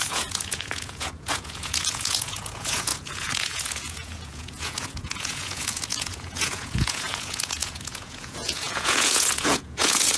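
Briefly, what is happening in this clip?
Foam-bead slime (floam) being poked, stretched and squeezed by hand: a dense crunchy crackling of the beads, in bursts.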